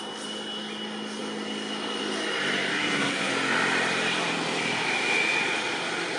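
A distant engine drone passing by: it swells, drops in pitch about two and a half seconds in, then fades away.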